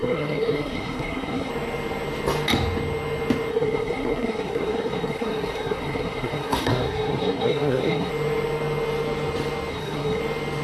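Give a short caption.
Butter rework pump, screw feeder and conveyor running with a steady machine hum.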